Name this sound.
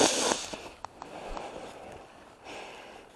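skis on snow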